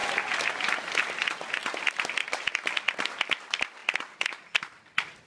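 Audience applause dying away, thinning to a few scattered claps and stopping about five seconds in.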